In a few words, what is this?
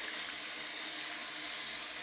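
water tap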